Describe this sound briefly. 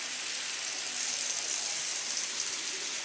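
HO scale model freight train rolling past on its track: a steady noise of metal wheels running on the rails, with faint small clicks.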